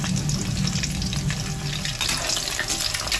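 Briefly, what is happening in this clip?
Chicken pakoras crackling and sizzling as they deep-fry in hot oil.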